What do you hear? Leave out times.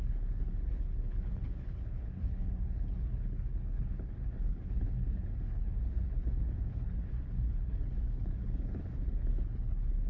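Car driving slowly, heard from inside the cabin: a steady low engine and road rumble.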